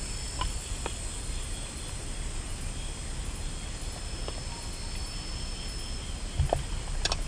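A steady chorus of night insects trilling at several high pitches. Over it come a few light clicks, then a quick run of louder metallic clinks near the end as an aluminium camping pot is handled and set down.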